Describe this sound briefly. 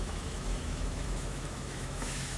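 Flour-coated chicken breasts sizzling in butter in a hot frying pan.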